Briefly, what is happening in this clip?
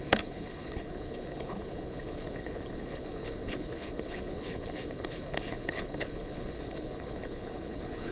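Metal ladle stirring a pot of simmering mushroom curry, knocking and clinking against the metal pot.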